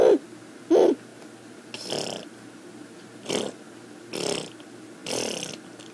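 A toddler's short voiced squeal, rising in pitch, at the start and a brief vocal sound about half a second in, followed by four breathy huffs about a second apart.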